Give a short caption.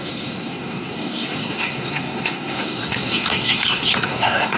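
Chickens clucking in short calls, over a steady high whine.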